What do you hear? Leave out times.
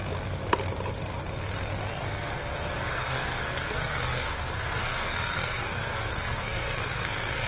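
Steady outdoor background rumble and hiss.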